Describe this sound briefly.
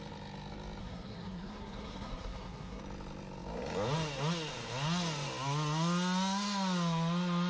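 Petrol chainsaw alternating between idle and full throttle.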